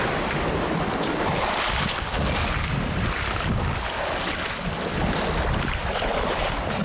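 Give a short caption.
Footsteps wading through a shallow, rocky stream, water splashing around the legs now and then, with wind buffeting the microphone.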